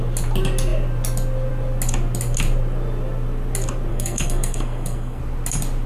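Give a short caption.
Computer keyboard keys and mouse buttons clicking irregularly as the software is worked, over a steady low electrical hum.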